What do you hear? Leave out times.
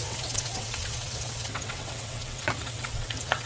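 Breaded pike fish cakes frying in hot vegetable oil: a steady sizzle with scattered crackles and pops.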